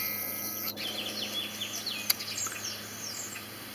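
Birds chirping: a quick string of short, high chirps between about one and three seconds in, over a steady low hum.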